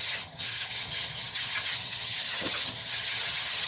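Steady hiss of kitchen background noise, with a brief break about half a second in.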